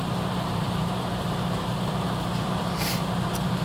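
Steady low hum of an idling diesel truck engine, with a brief soft hiss about three seconds in.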